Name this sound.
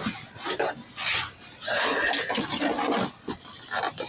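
cardboard box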